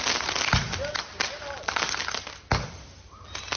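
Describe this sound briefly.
A multi-shot consumer fireworks cake firing.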